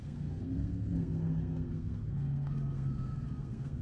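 Engine of a small passenger ferry running as it approaches across the river: a steady low rumble whose pitch shifts slowly. A brief thin high tone sounds about two and a half seconds in.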